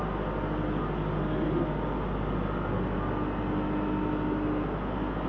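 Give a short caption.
Kubota MX5400 tractor's diesel engine running steadily while it grades a dirt floor with a rear blade.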